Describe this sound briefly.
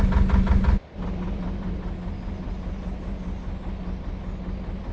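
A narrowboat's diesel engine running close by, with a steady hum and an even, rapid beat.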